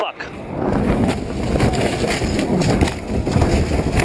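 Rally car crashing off the road, heard from inside the cabin. A heavy rumble starts suddenly just after the beginning, with repeated knocks and bangs as the car is thrown about.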